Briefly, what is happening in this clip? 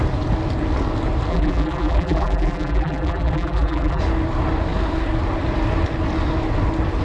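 Wind buffeting the microphone of a camera on a bicycle ridden steadily along asphalt at about 16 mph, with a steady hum beneath the rush.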